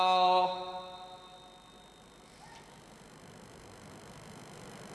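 A man's chanted Arabic recitation through a microphone ends on one long held note, which stops about half a second in; after it comes a steady hiss.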